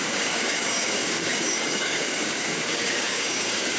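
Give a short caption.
Amtrak passenger train's diesel locomotive air horn sounding a crossing pattern.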